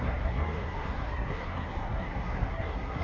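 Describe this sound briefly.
Outdoor background noise, mostly a low, unsteady rumble of wind buffeting the camera's microphone, with a faint steady high tone.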